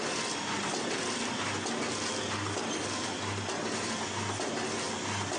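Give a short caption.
AMS DXDK-80 automatic granule form-fill-seal packaging machine running, a steady mechanical clatter with scattered clicks.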